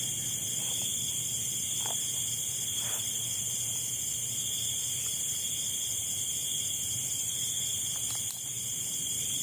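A steady night chorus of insects trilling at high pitch, with a low hum underneath. One sharp click comes near the end.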